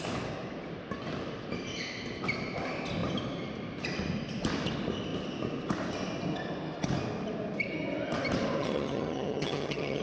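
Badminton rally: rackets striking the shuttlecock in sharp cracks about once a second, with short high squeaks of court shoes on the floor mat between them.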